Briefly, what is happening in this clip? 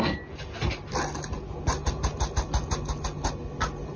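Eating sounds: chewing and light clicks, a few at a time.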